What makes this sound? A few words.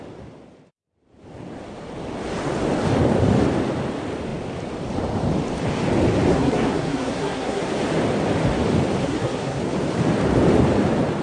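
ocean surf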